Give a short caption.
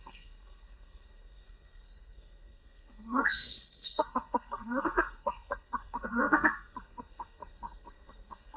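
Silver pheasants calling.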